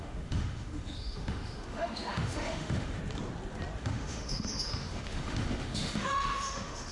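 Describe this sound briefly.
Basketball dribbled on a hardwood gym floor with repeated thumps, sneakers squeaking, and voices calling out from the court and sidelines, all echoing in a large hall.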